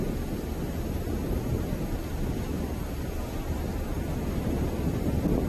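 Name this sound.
background noise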